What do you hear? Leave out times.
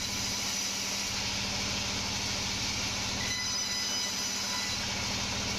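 Band sawmill running steadily, its vertical band-saw blade ripping boards of wadang wood as they are fed through: a constant machine hum under the hiss and rasp of the cut.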